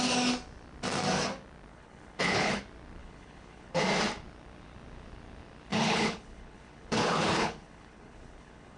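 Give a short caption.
Two-stroke X30 racing kart engines buzzing faintly, heard in short bursts that cut in and out abruptly, with near silence between them.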